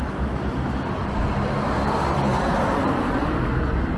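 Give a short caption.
Road traffic passing close by: several vehicles drive past one after another, each swelling and fading, over a continuous low rumble.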